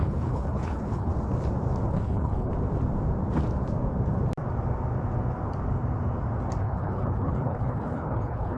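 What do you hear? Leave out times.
Footsteps on a rocky dirt trail, with scattered short ticks of stones and gravel underfoot, over a steady low rumble.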